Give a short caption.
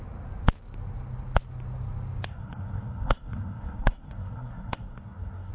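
Piezo lighter igniter clicked over and over, each click firing a sharp snapping spark across the gap of an early-1920s Champion Gas Engine Special spark plug.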